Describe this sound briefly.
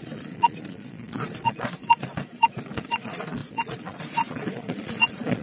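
Handheld barcode scanner at a checkout beeping as items are scanned: about a dozen short, single-pitched beeps at irregular intervals. Plastic packaging rustles and crinkles as it is handled between beeps.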